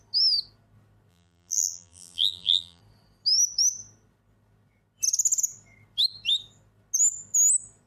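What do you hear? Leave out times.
Male Van Hasselt's sunbird (purple-throated sunbird) singing.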